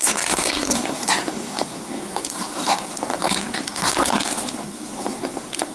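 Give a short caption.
Cat clawing and scuffling on a fabric cover while wrestling a fur toy mouse.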